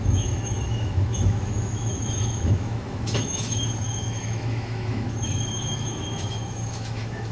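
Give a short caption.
Diesel railcar heard from its cab.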